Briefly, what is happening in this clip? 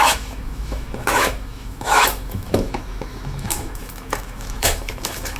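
Panini Absolute football card mini boxes and pack wrappers being torn open by hand: irregular rips, crinkles and clicks of cardboard and wrapper.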